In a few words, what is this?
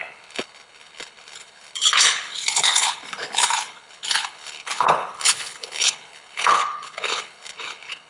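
vegetable peeler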